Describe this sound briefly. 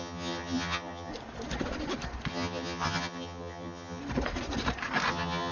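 Chef's knife slicing raw chicken breast on a plastic cutting board: scattered knocks of the blade against the board.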